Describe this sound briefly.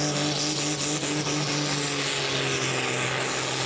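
Diesel engine of an International pulling tractor running flat out under heavy load as it drags a weight-transfer sled.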